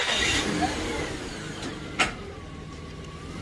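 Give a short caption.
Motor vehicle engine on the street.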